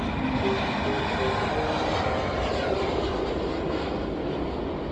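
Boeing 747-8F freighter taking off, its four GEnx-2B turbofans at takeoff thrust: a loud, steady jet roar as it lifts off. From about two seconds in, the engines' higher tones slide down in pitch as the aircraft climbs past.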